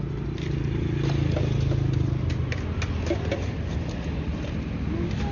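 A passing motorcycle's engine hums steadily for the first two and a half seconds or so, then fades. Scattered light clicks and knocks come from a plastic drink shaker and cups being handled.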